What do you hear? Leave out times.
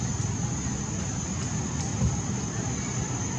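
Steady outdoor background noise.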